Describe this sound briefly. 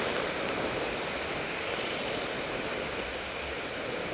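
Wind rushing over the microphone of a camera on a moving bicycle, mixed with tyre and street traffic noise.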